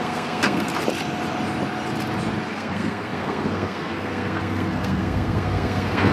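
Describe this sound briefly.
Hydraulic excavator's diesel engine running steadily under load as it digs and swings mud, with a few sharp clanks.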